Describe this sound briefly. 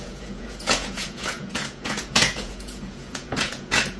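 A tarot deck being shuffled by hand.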